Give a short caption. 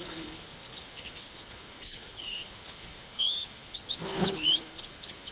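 Many short, high chirping and whistling calls, sliding up and down, most likely from small birds.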